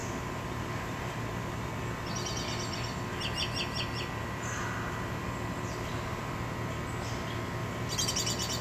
Soundscapes > Nature
AMBRurl Birds, Faint Room Tone Buzzing, Light Breeze Through Trees Nicholas Judy TDC
Birds chirping with faint room tone buzzing and light breeze through trees.